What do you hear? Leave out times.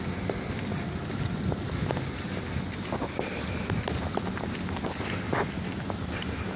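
Footsteps and phone-handling noise as someone walks across gym mats and carpet: scattered light taps and clicks over a low steady room hum.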